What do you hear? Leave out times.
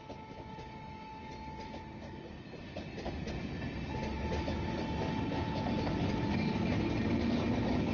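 Passenger coaches of an express train rolling slowly past, with wheels clicking over the rail joints.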